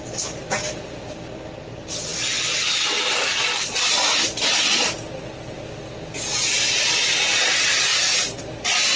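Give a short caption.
Freshly sharpened vintage Clyde Cutlery chef knife slicing through a hanging sheet of newspaper.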